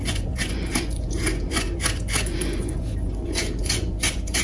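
Small knife blade scraping the skin of a flamed lamb trotter in quick, even strokes, about four a second, taking off the burnt hair and black bits. Faint.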